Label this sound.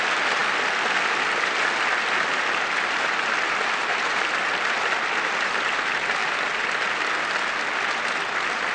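audience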